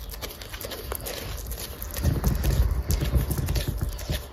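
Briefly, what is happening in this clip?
Green iguana biting off, tearing and chewing a leafy green held out by hand: a faint run of small crisp crunches and tearing sounds.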